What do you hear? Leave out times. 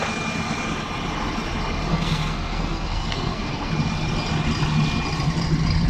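Volvo asphalt paver's diesel engine running steadily under a constant machinery din.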